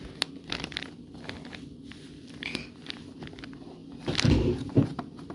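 Small hands tapping and sliding over a cardboard advent calendar: scattered light clicks and rustles, with a louder, longer rustle about four seconds in.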